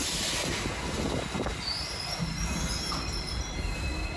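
An R68 New York subway train rolling slowly along the platform: a low rumble of wheels on rail with occasional clicks at the rail joints. A thin, high-pitched wheel squeal comes in from about two seconds in and again near the end.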